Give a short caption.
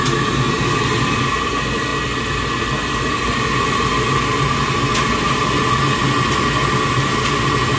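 Rheem gas furnace's draft inducer motor running with a steady hum and whine.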